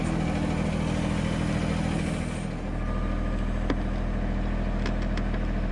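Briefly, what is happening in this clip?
Mahindra 1626 compact tractor's three-cylinder diesel engine running steadily while its backhoe digs out a stump.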